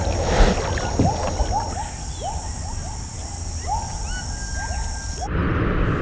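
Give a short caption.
Natural ambience.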